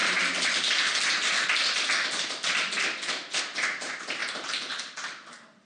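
Applause: many hand claps together, thinning out and dying away near the end.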